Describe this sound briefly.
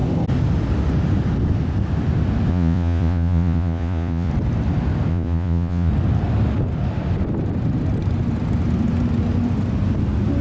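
Loud, steady din of road traffic thick with motorcycle engines, some revving and passing so their pitch rises and falls.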